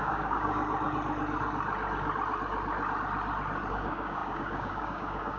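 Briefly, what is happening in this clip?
Forklift engine running, its sound swelling and easing as it works, with a few short knocks.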